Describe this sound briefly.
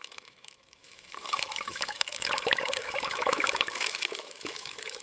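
Shallow surf washing over.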